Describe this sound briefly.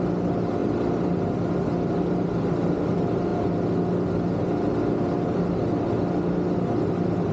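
Twin Yamaha 250 outboard motors on a Kingfisher 3025 GFX running at a steady cruise: an even engine drone over a constant rush of noise from the moving boat, unchanging throughout.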